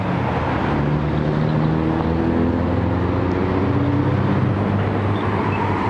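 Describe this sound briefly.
Road traffic at a busy intersection.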